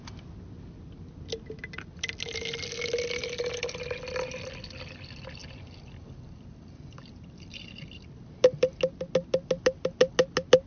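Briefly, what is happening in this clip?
Breast milk poured from a Freemie collection cup into a plastic baby bottle: a thin stream whose pitch rises as the bottle fills.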